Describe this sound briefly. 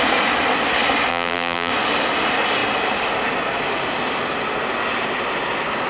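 UPS Boeing 757 freighter's twin jet engines during its landing rollout.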